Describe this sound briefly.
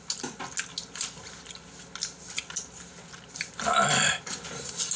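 Close-up eating sounds: chewing pasta, with chopsticks clicking against ceramic bowls. Several short, louder bursts of noise come through.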